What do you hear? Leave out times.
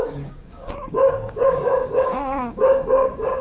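Young baby cooing.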